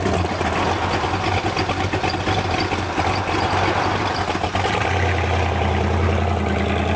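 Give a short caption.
Hot rod engine running and pulling away.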